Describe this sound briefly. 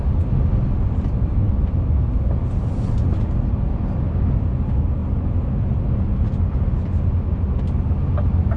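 Cab driving noise from a Scania S650 V8 truck on the move, a steady engine and road hum.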